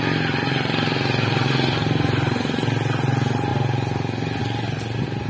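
A small engine running steadily, a low, evenly pulsing hum that eases off near the end.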